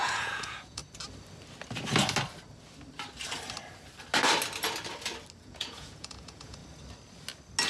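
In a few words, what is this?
handling objects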